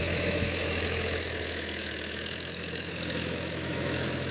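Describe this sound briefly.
Sonalika DI-50 RX tractor's diesel engine running steadily while pulling a rotary tiller, getting louder as it comes closer.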